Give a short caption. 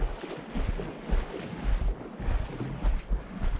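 River water rushing and splashing, with wind buffeting the microphone in uneven low thumps.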